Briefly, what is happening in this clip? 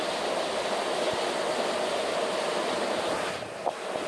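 Steady rush of a rain-swollen creek flowing over rocks.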